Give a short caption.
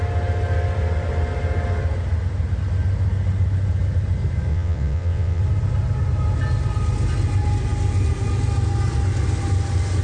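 Norfolk Southern diesel locomotives passing close by with a heavy, steady engine rumble.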